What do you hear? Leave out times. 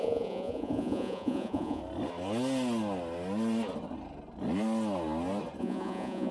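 Two-stroke enduro dirt bike engine heard from on the bike, revved up and down over and over on a rough trail.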